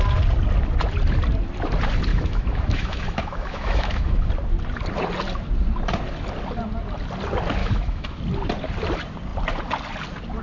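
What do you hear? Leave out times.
Footsteps splashing and sloshing through shallow water, in irregular strokes.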